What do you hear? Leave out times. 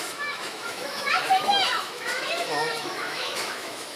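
Children's voices, playing and chattering, mixed with continuous talking.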